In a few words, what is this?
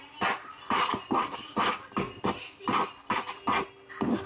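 child voice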